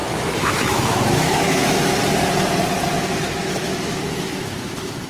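A motor vehicle's engine passing by. Its hum swells to a peak about halfway through, then fades away.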